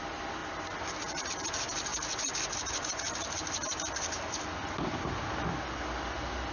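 Rapid clicking grind of a McCormick Grill Mates Smoky Montreal Steak seasoning grinder being twisted over steaks for about three and a half seconds. It is followed by one sharp knock and a couple of lighter taps, over a faint steady hiss.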